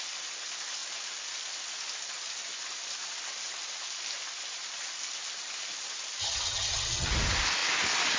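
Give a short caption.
Rushing water of a waterfall: a soft steady hiss.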